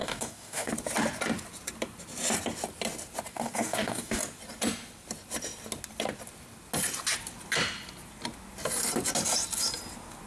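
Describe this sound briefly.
Irregular metallic clicks, knocks and scraping from a short-throw shifter assembly being worked by hand: the shift lever, its spring and the rubber bushing are pushed, rocked and pried to get the spring seated below the bushing.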